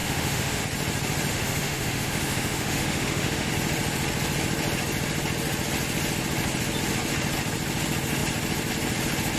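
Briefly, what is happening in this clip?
Band sawmill running steadily, its blade sawing lengthwise through a teak log.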